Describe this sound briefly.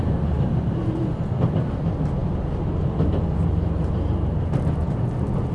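KiHa 187 series diesel railcar heard from inside the passenger cabin.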